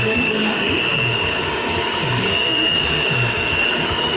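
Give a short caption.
Electric mixer whisking raw eggs in a bowl, its motor giving a steady whine.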